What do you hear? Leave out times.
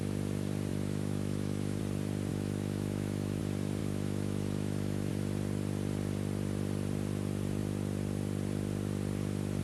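Steady low electrical hum with many even overtones and nothing else over it, unchanging throughout: the hum of the soundtrack on a silent stretch of archival film.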